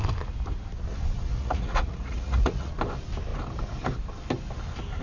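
Scattered light clicks and taps of a dashcam cable being handled and tucked along the plastic trim at the top of an SUV's liftgate opening, over a low steady rumble.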